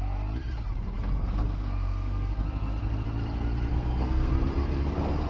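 Honda CBR900RR Fireblade's inline-four engine running while the motorbike is ridden along a street, heard from on board, its note rising slightly over the first couple of seconds and then holding steady.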